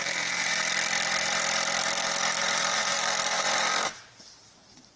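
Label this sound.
power drill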